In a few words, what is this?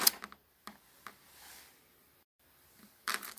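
mouth click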